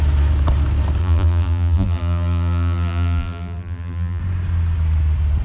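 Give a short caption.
Historic rally cars passing one after another at speed, their engines revving hard. The engine note rises as the cars accelerate and falls away as they go by.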